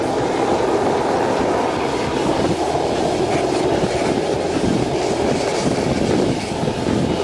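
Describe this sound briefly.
Longboard wheels rolling fast over asphalt: a loud, steady rumble.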